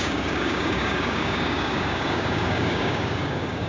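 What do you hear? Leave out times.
Steady rumble of a vehicle engine running.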